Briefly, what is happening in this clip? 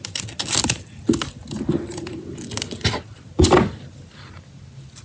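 Tape being pulled off the roll and torn, with paper being handled and rustled: irregular rips and rustles.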